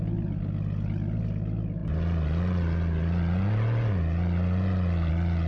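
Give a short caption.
Nissan 240SX's swapped RB20DET turbocharged 2.0-litre straight-six running at low revs while crawling over a rocky trail, the engine note dipping and rising with the throttle several times.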